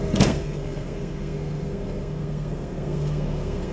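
ÖBB class 5047 diesel railcar's engine running with a steady low hum. One sharp knock sounds about half a second in.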